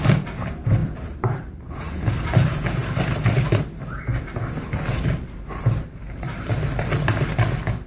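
Silicone whisk stirring dry semolina and flour in a stainless steel bowl: faint, uneven swishing and scraping.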